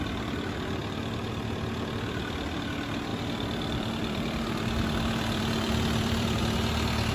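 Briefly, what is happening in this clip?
Kubota diesel engine of a Sunward tracked skid steer idling steadily, heard close up with the engine cover open.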